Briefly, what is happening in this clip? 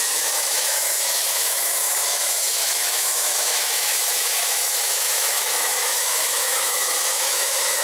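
Pressure washer spraying onto the car's bodywork.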